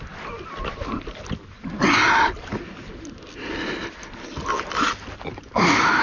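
Two short, loud vocal exclamations from the angler, about two and five and a half seconds in, each falling in pitch, as he fights a big catfish on a bent spinning rod. Fainter knocks and water noise come between them.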